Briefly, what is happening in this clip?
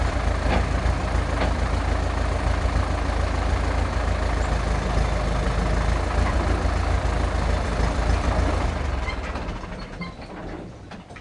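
Tractor's diesel engine idling steadily.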